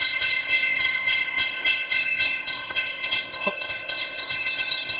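Railroad crossing warning bell ringing rapidly, about four strikes a second. The gate arms are lifting, so the crossing is clearing.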